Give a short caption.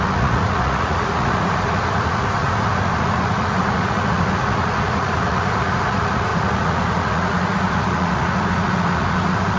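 Supercharged, cammed V8 of a 2014 GMC Sierra running steadily on a chassis dyno.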